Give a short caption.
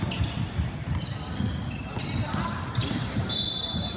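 A basketball bouncing on a wooden gym floor, with a steady murmur of voices from players and spectators, all echoing in a large indoor hall.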